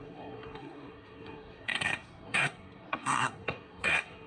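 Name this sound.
bicycle hub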